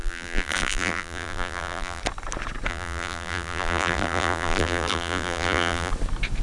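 Handling noise on an 808 key fob camera's built-in microphone: fingers rubbing and tapping on the small plastic camera body give a soft scraping and irregular clicks. The sharpest click comes about three-quarters of a second in, and the clicks come thicker from about four seconds on.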